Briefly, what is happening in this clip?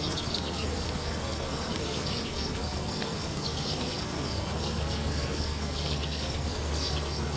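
Flies and other insects buzzing close by, a steady low drone that shifts in pitch, with a rapid high trill and short falling high notes running throughout.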